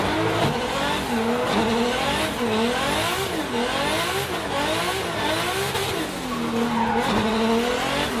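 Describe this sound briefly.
Turbocharged Toyota 2JZ straight-six of a 900 hp Nissan Silvia S15 drift car heard from inside the cabin, its revs climbing and falling again and again as the throttle is worked through a drift run, with tyres squealing.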